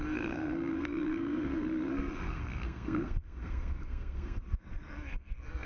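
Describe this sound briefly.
Single-cylinder four-stroke motocross engine of a 2013 Honda CRF450R under race throttle.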